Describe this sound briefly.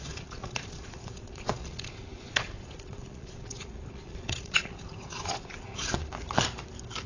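Chewing and crunching on crispy KFC fried chicken breading, with scattered sharp crunches throughout.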